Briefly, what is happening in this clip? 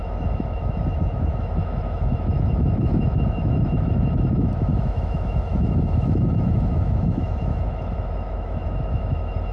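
Vossloh Euro 4000 diesel-electric locomotive's engine running at standstill.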